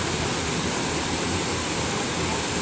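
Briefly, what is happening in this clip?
Steady rushing of Tumalog Falls, water pouring down the rock face into the pool.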